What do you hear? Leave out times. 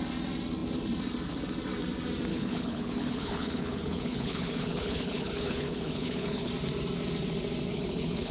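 Helicopter overhead, its engine and rotor giving a steady drone.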